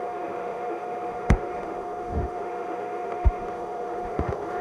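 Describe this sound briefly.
Steady fan-like whirring hum with a constant whine through it, and a few soft thumps.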